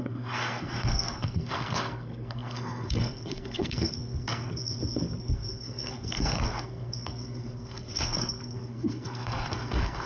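Wand cat toy, a fuzzy ball with curly ribbons on a wooden stick, swished and tapped against a leather sofa armrest, giving irregular sharp taps and knocks between soft rustles as a cat plays at it. A faint steady low hum runs underneath.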